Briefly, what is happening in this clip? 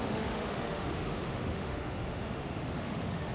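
Ocean surf breaking on a sandy beach: a steady, unbroken wash of waves.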